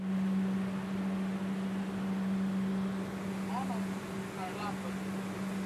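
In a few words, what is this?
pump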